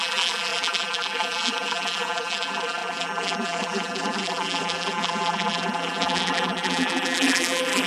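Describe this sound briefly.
Racing kart engines buzzing at high revs as the karts pass, several engines heard together.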